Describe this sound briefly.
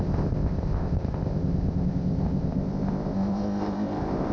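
Snowmobile engine running hard at speed with wind buffeting the microphone.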